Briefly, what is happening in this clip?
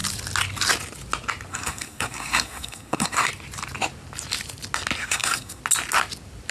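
Glossy slime squeezed and stretched by hand: sticky crackling and small pops in irregular clusters.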